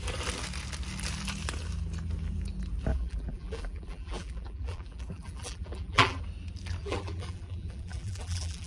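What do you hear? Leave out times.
Close-up chewing and biting of a shrimp gyro, with wet mouth clicks and two stretches of wrapper crinkling.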